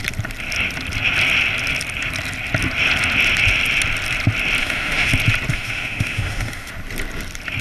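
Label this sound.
snowboard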